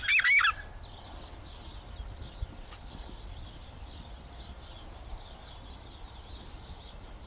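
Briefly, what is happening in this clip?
A toddler's high squeal sliding down in pitch.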